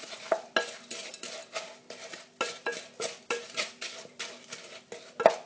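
Wooden spoon stirring chopped potatoes into beaten eggs in a glass bowl, knocking and scraping against the glass in irregular strokes, two or three a second, with one louder knock near the end.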